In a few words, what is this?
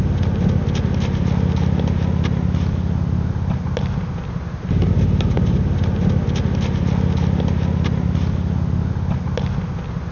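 wind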